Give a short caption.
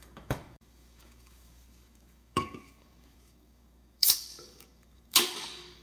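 An aluminium drink can is taken from a fridge with a few clinks.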